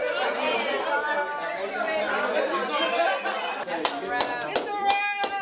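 A room of people chattering over one another. Then, in the last two seconds, a quick run of sharp taps mixed with a voice.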